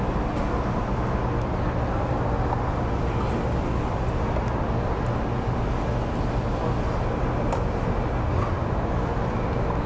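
Honda Beat scooter's carbureted single-cylinder engine running steadily while riding, with a constant low hum under heavy wind rush on the microphone.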